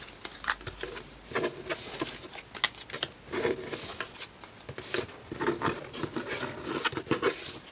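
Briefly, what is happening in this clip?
Stiff cardboard pieces being picked up, slid and set down on a wooden tabletop.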